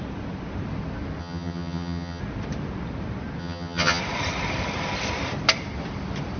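Steady low outdoor rumble of distant traffic. About three and a half seconds in, a hissing, rustling noise lasts about a second and a half, opening and closing with a sharp click.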